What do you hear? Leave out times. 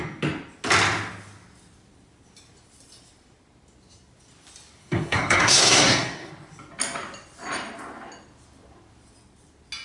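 Black metal rods and frame pieces of a mesh document tray clattering and knocking against each other and on a wooden desk as they are handled and set down: a run of irregular knocks and rattles.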